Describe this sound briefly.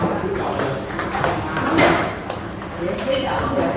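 Table tennis ball clicking off paddles and the table in a steady forehand-to-forehand rally, a continuous run of sharp ticks.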